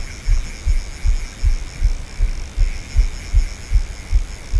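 Rhythmic low thumps, about two and a half a second, from the spinning rod and reel being worked against the body-worn camera while a hooked carp is being played.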